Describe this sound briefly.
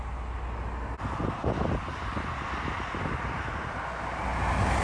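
Highway traffic.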